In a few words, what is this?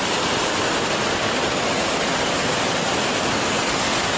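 noise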